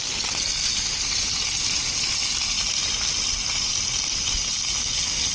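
Food frying in a steel pot on a camping gas canister stove, a steady sizzle being left to brown. A brief click sounds under half a second in.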